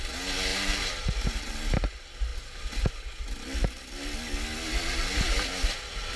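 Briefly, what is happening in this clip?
KTM dirt bike engine revving up and down again and again, its pitch rising and falling with the throttle over rough trail. Heavy low rumble and frequent sharp knocks and rattles from the bike jolting over bumps run through it.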